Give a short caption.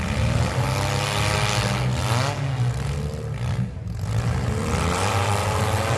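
Several demolition derby cars' engines running together, revving up and down again and again, their pitch rising and falling over a steady low engine drone.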